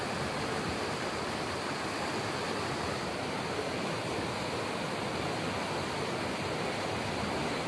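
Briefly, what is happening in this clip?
Fast-flowing river rushing steadily over its bed.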